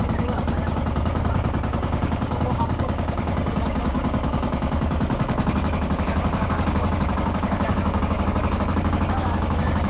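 A small boat engine running steadily at constant speed, a fast even chugging of exhaust beats. It cuts off suddenly near the end.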